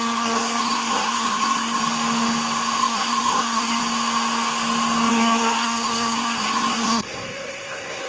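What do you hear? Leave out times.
CNC-Step High-Z router's spindle running with a steady whine as a 60-degree V-bit engraves lettering into a wooden board.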